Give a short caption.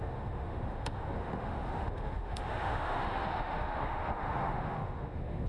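Steady rolling rumble of a velomobile underway: tyre noise on the paving and wind over the nose-mounted camera.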